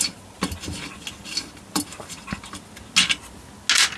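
Hand screwdriver with a socket bit undoing a bolt from a diesel heater's burner casting: scattered light metallic clicks and ticks, with two louder clicks about three seconds in and near the end.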